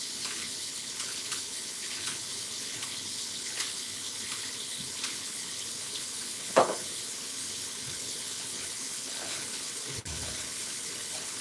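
Rice frying in olive oil in a pot: a steady soft sizzle with scattered light ticks, and one sharp knock about six and a half seconds in.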